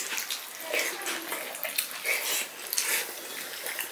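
Two people eating rice by hand: wet chewing and mouth smacks, with fingers working the rice on ceramic plates, heard as a run of short, irregular clicks and smacks.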